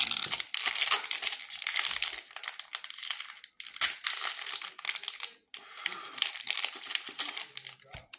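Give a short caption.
Plastic shortbread cookie wrapper crinkling and tearing as it is pulled open by hand, in crackly bursts with a couple of short pauses.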